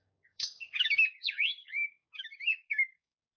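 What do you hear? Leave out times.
White-rumped shama singing: a varied run of short whistled phrases and quick trills.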